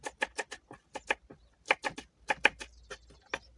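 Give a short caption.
Kitchen knife chopping red onion on a wooden cutting board.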